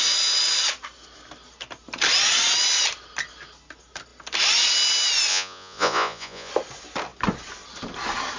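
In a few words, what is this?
cordless drill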